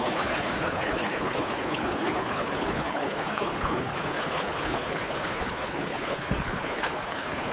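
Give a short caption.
Shallow mountain creek rushing steadily over stones and gravel.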